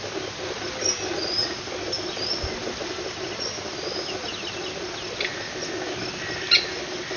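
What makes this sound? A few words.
bird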